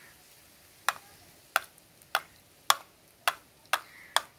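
Stainless steel mixer-grinder jar tapped repeatedly against the rim of a small metal tea sieve to knock out thick green paste. The sharp metallic taps start about half a second in and come about two a second, quickening a little.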